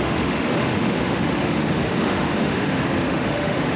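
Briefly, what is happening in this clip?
Steady city traffic noise.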